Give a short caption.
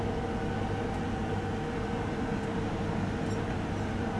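Case IH tractor engine running steadily under way, heard from inside the cab.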